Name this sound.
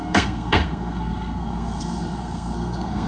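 backhoe loader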